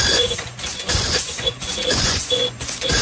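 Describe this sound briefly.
Automatic N95 mask-making machine running: a steady mechanical clatter from the pneumatic ear-loop attaching station.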